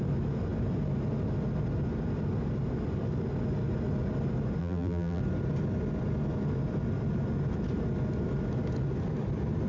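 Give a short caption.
Steady cabin noise inside an Airbus A220-300 with Pratt & Whitney PW1500G geared turbofans: a continuous low drone with a faint steady whine above it.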